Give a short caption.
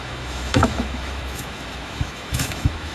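Food being chopped with a knife on a cutting board.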